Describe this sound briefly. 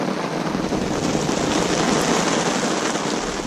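Heavy squall rain pouring down.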